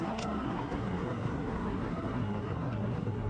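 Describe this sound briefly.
1970 Ford F-250 Highboy pickup driving at road speed, its engine running steadily under road and wind noise heard from inside the cab.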